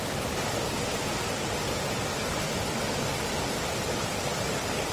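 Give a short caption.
Small waterfall in a rocky stream, white water rushing and splashing steadily over the boulders.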